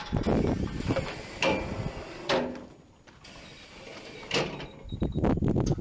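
Farmquip Stockman Auto D3 air-operated steel cattle crush working: gates sliding and clanging shut, with short hisses of air as the pneumatic rams move, and heavy knocks of cattle against the steel.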